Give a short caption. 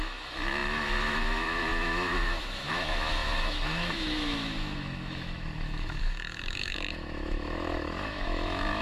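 A motocross bike's engine heard from on board the bike, revving up and down again and again as the rider works the throttle and gears, with a few brief drops where the throttle is shut off.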